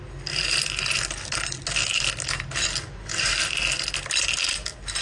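Hard sugar-coated candied almonds being stirred and scooped by hand on a ceramic plate, clattering against each other and the plate in several bouts of rattling clicks with short pauses between.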